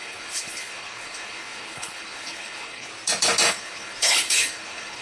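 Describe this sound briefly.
Stainless-steel cookware clinking and clattering.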